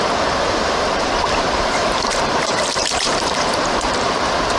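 Thompson River current rushing steadily past. A few brief sharp sounds break through around the middle, the loudest two close together about three seconds in.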